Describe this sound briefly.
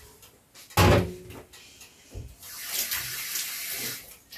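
Kitchen tap running into a stainless-steel sink, with a plastic bag rinsed under it.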